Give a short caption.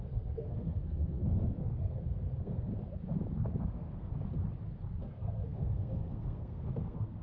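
Wind buffeting the microphone: a steady, gusting low rumble that rises and falls throughout.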